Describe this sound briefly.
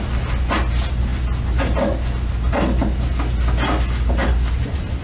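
Scattered light knocks, taps and rubbing of a frame and canvas being handled and set in place on a worktable.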